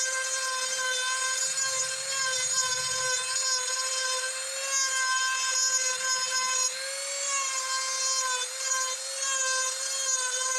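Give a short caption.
Handheld corded rotary tool with a carving bit, running at high speed and grinding into ebony wood: a steady high whine whose pitch wavers slightly as the bit bites.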